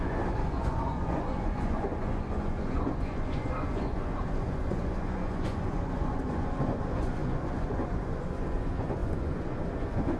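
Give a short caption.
Running noise of a JR 211 series 5000 electric train: a steady rumble of wheels on rail with a motor and gear whine that slowly falls in pitch as the train slows, and a few faint clicks.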